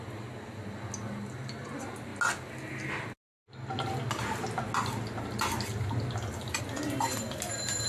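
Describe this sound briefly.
Chopped onion frying in a nonstick pan, stirred with a metal spatula: clicks and scrapes of the spatula on the pan over a light sizzle.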